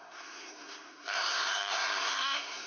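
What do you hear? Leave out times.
Corded electric hair clippers buzzing while held to a person's head.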